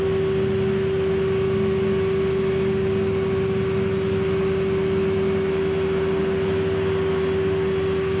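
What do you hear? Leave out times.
Align T-REX 500 electric RC helicopter's motor and rotor blades running with a steady whine.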